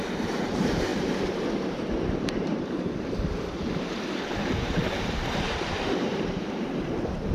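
Strong wind gusting over the microphone, with sea waves breaking on the rocks.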